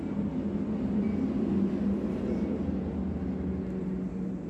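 A steady low hum with a faint pitched drone, swelling slightly in the middle.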